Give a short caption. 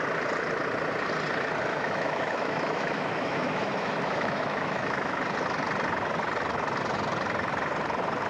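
Steady running noise of a diesel-hauled train, heard from an open carriage window: wheels on the rails, air rushing past, and the engines of the pair of BR Class 20 locomotives at the head.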